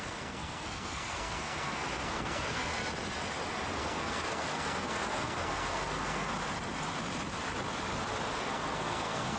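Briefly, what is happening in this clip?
Traffic passing.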